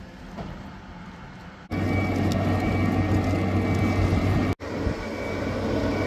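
Boatyard travel lift running: a steady low engine drone with a high warning beeper sounding in short repeated beeps. The sound jumps louder about two seconds in and cuts out for an instant near five seconds.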